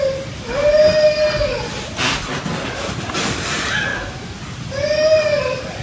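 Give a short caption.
An animal's drawn-out cries, about five calls that each rise and fall in pitch, coming in pairs with pauses between, and a few faint clicks in between.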